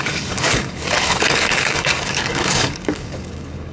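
Paper rustling and crinkling as a thick watercolour paper pad is handled and its cover flipped open, with small taps and clicks; the rustling stops about two and a half seconds in.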